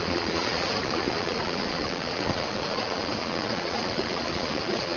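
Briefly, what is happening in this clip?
Shallow stream of a small waterfall rushing steadily over rocks, with a few short knocks.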